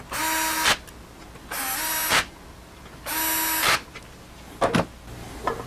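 Cordless drill/driver run in three short bursts of about half a second each, turning a screw in the upper-arm blade-clamp bracket of a DeWalt 788 scroll saw; each burst stops with a sharp click, and a few light clicks follow near the end.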